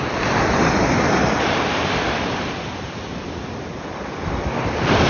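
Surf breaking on a sandy beach, a steady wash of noise that swells twice: once about a second in, fading over the next few seconds, and again near the end.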